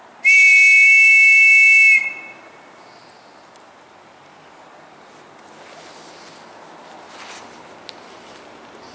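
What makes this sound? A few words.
whistle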